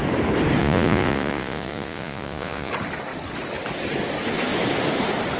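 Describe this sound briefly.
Small sea waves breaking and washing up a coarse sand beach.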